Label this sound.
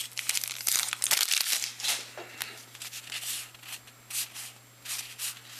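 card pack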